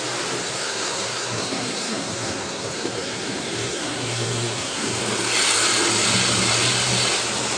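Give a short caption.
Model railway locomotives running on the layout: a steady whirring rumble of small motors and wheels on the track, with a faint low hum.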